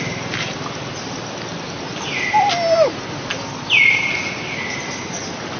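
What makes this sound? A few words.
animal call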